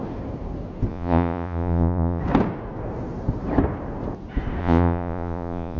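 Aerial firework shells bursting in a display: about six sharp booms, roughly one every second and a quarter, with a low rumble continuing between them.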